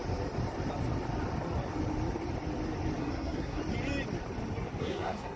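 Wind and road noise from a moving car heard through its open side window: a steady rumble and rush. A faint held tone comes in the middle, and short high chirps come near the end.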